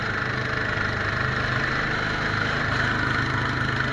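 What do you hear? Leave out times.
Case 442 garden tractor's engine and snowblower running steadily under load, heard from inside the cab.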